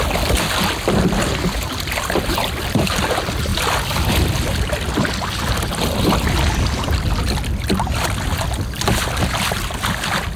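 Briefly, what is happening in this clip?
Kayak paddle strokes splashing in choppy water, with wind buffeting the microphone.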